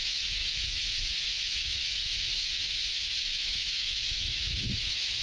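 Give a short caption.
Steady, dense din of a huge flock of small birds calling all at once, blending into a high hiss-like chatter in which no single call stands out.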